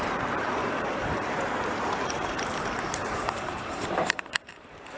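Wind and rolling noise on a bike-mounted camera while cycling along a paved street, a steady loud rush. A few sharp clicks come about four seconds in, after which the rush drops off markedly.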